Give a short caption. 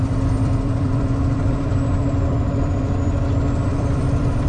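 A heavy truck's diesel engine running steadily while driving, heard from inside the cab, with a constant engine drone over road rumble.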